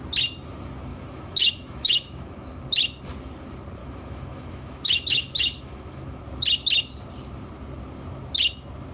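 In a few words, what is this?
budgerigar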